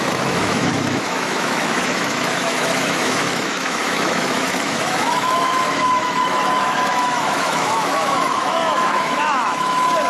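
Motorcycle engine running hard as it circles the wall of a wooden wall-of-death drum, its sound filling the enclosed drum. From about five seconds in, a steady high whistle-like tone runs alongside, and near the end the pitch swoops up and down repeatedly.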